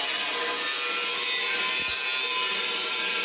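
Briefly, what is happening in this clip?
Angle grinder with a cut-off wheel slicing slots into quarter-inch steel plate, a steady whining grind.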